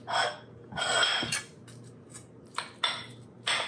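A metal spatula scraping and plates clattering in about five short bursts as baked sandwiches are lifted from a glass baking dish and plated, over a low steady hum.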